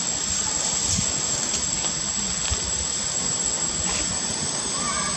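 A steady, high-pitched insect drone in forest, over a faint even hiss, with a few light clicks and a brief call near the end.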